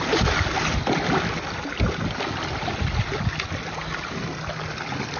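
Water sloshing and splashing against a boat's side, where a large stingray is at the surface and a gloved hand is in the water, with wind on the microphone and three sharp knocks.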